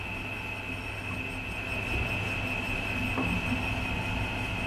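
Magnetic-base tapping machine running: a steady high-pitched whine over a low motor hum.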